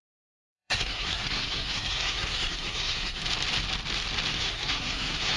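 Heavy rain falling on a car's roof and windshield, heard from inside the moving car as a loud, steady hiss. It cuts in abruptly about a second in, after silence.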